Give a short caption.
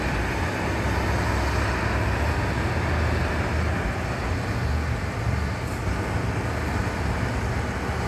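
Handheld gas torch burning with a steady hiss as it heats the tip of a blown-glass vase, over a low steady drone.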